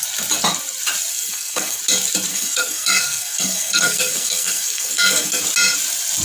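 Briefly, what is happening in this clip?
Spice tempering frying in oil in an open pressure cooker, sizzling steadily as freshly added crushed garlic, ginger and green chilli cook. A perforated steel spoon stirs it, scraping and clinking against the pot.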